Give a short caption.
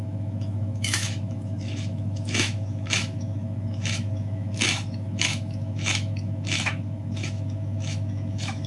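Close-up chewing of crunchy raw cucumber.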